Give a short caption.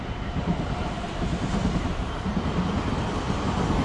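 Tokyu Toyoko Line electric train passing.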